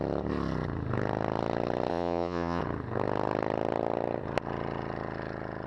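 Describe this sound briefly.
Harley-Davidson Low Rider S's Stage 1 117 V-twin through a Two Brothers Racing 2-into-1 exhaust, revving hard and repeatedly, pitch climbing and dropping as the bike pulls away through the gears.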